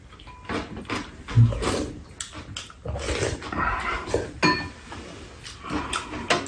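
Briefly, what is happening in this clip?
Close-up eating sounds: chewing and slurping, with wooden spoons and chopsticks knocking against bowls and a frying pan in quick irregular clicks.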